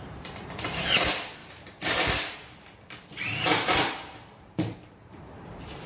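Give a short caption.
Cordless drill driving the screws that fix an office-chair armrest to the seat, run in several short bursts with the motor pitch bending as each screw tightens.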